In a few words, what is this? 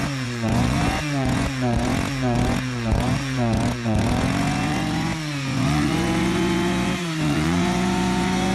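brushcutter engine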